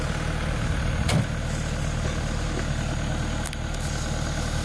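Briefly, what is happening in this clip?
Off-road vehicle's engine idling steadily.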